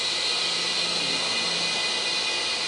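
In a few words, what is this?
compressed air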